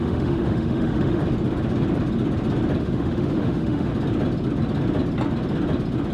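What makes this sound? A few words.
diesel locomotive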